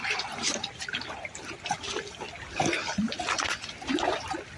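Shallow river water splashing and trickling at the bank as hands work in it, with scattered small clicks and knocks; the sharpest click comes a little past halfway.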